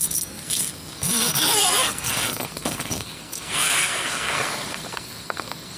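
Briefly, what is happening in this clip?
Insects chirping in a steady high trill.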